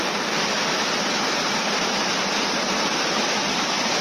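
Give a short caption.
Shallow stream running over stones: a steady, even rush of water.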